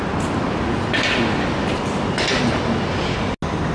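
Steady outdoor street background noise, with faint distant voices now and then. There is a brief dropout a little before the end.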